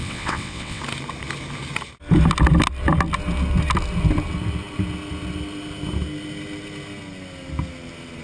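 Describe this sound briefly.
Flat-bottom boat running fast under outboard power, heard close to the hull at the waterline: rushing water and spray against the hull over the motor's drone.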